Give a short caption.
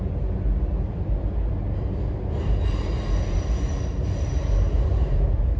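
MTR Kwun Tong Line C-train heard from inside the passenger car as it runs: a steady low rumble.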